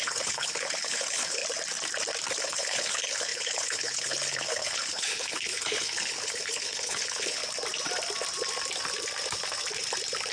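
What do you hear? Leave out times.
Steady trickle of water pouring from a bamboo pipe.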